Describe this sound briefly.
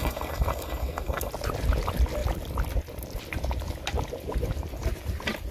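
Chicken stew boiling in a wide metal pan, popping and bubbling, while beaten eggs are poured into the sauce.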